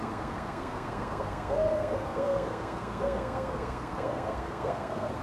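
A pigeon cooing: a run of about six low hooting notes, each rising and falling slightly in pitch, starting nearly one and a half seconds in.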